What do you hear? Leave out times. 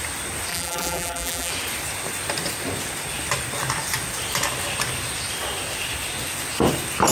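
Screwdriver tightening the bolts of an electric water pump's metal housing: scattered small clicks and ticks of the tool working in the bolt heads.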